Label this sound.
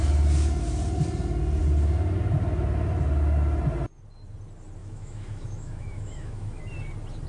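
rumble and birds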